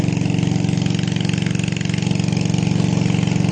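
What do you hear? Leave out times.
Small engine driving a centrifugal irrigation water pump, running steadily, with the rush of pumped water.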